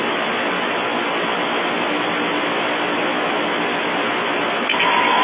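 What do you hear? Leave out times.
Steady hiss of the open air-to-ground radio link from the Soyuz crew cabin, with no one talking.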